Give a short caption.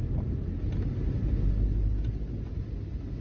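Car cabin noise while driving slowly on a wet road: a steady low rumble of engine and tyres, with a few faint ticks.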